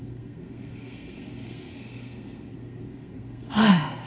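A woman's quiet breath in, then a short voiced out-breath near the end, a sigh falling in pitch, over a low steady hum.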